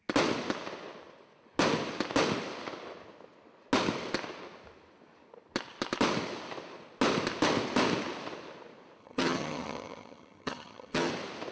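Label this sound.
firework cake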